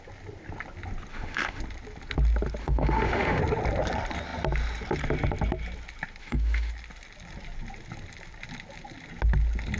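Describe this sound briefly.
Scuba regulator breathing heard underwater.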